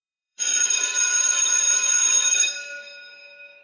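An electric bell, its clapper rattling continuously against the gong for about two seconds, then the metallic tone dying away over the next second or so.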